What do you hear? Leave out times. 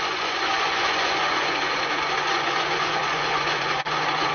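Ryobi TS1344L miter saw's universal motor starting on a trigger squeeze and running at full speed with a steady whine.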